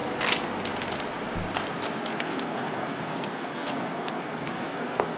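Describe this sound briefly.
Scattered light clicks and taps of jars, lids and plastic packets being handled, over a steady low hiss.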